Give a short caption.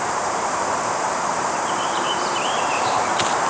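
Steady chorus of crickets and other insects, with a few sharp clicks and knocks from a knife and wooden sticks being handled.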